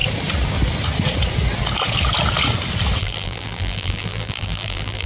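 Small splashes and sloshing of hands and bare feet in shallow, muddy puddle water, a few sharp splashes standing out, over a low rumble.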